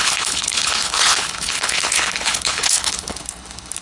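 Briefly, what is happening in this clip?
Foil snack packet of popping candy crinkling as it is torn open, shaken and squeezed to pour the candy out.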